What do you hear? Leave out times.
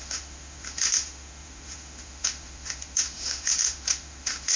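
A 3x3 Rubik's cube being turned by hand to solve it, its plastic layers clicking at irregular intervals, sometimes several turns in quick succession.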